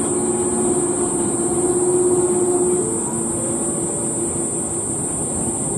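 Street ambience beside a tram stop where an old Toyama streetcar stands: a steady low hum stops a little after halfway, over a continuous high-pitched buzz and general traffic noise.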